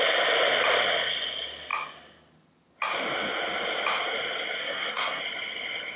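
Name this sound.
breathing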